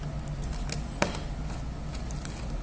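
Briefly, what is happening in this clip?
A small screwdriver working a circuit breaker's screw terminal as a wire is tightened in.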